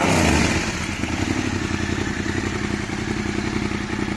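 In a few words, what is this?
motorcycle exhaust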